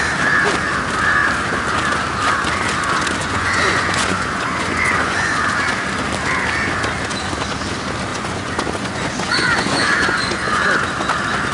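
Many crows cawing over one another without a break, with scattered sharp thuds of footballs being kicked.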